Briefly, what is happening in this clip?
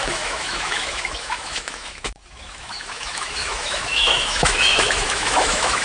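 Shallow forest stream trickling steadily.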